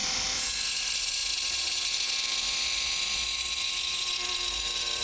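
Bosch GWX 18V-15 SC cordless mini angle grinder with a multi-material diamond disc, cutting through a marble tile. The motor runs steadily under load, with a high, gritty grinding whine as the disc works through the stone.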